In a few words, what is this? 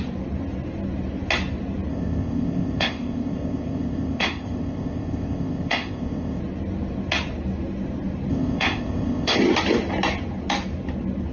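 metronome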